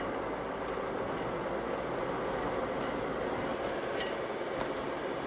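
Steady road and engine noise inside a moving van, with a faint hum and a couple of light clicks a little after the middle.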